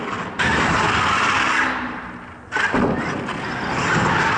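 Radio-controlled monster truck driven hard on dirt, its motor and tyres running in two bursts of throttle, with one hard thud about three seconds in as the truck lands or crashes.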